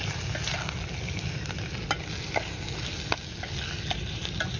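Chicken frying in hot oil in a pan over a campfire: a steady sizzle with scattered sharp pops and spits.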